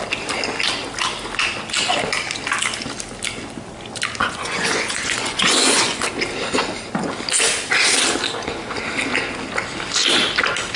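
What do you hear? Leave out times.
Someone biting and chewing meat off a spicy braised sheep's head held in both hands: irregular chewing clicks and smacks.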